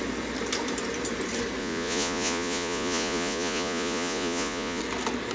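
Pot of water boiling on a gas stove, a steady bubbling hiss, with a few faint light ticks as handfuls of dried egg noodles are dropped in.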